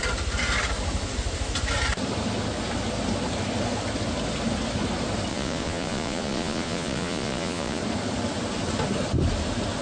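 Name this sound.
scraping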